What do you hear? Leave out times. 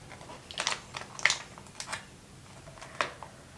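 Sheet-mask packet being crinkled and torn open by hand and with the teeth: a series of sharp crackles and rips.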